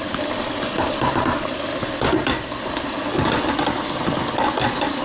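Metal cookware being handled on a stovetop: a pot lid and saucepans clink and knock several times, in separate short knocks.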